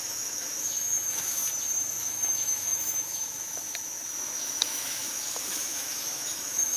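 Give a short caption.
Continuous high-pitched insect drone holding one steady pitch, with a few faint clicks and a couple of brief small chirps.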